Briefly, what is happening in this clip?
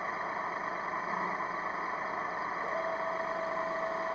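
Tamiya full-option RC tank's sound unit playing a simulated tank engine idling steadily through its speaker.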